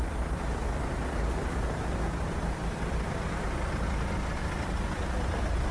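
Mercedes-Benz hearse's engine running as it creeps past at a procession's walking pace: a steady low rumble that grows slightly louder near the end as the car comes close.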